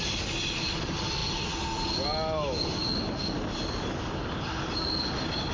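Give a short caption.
Old train carriage rolling on the rails with a steady rumble.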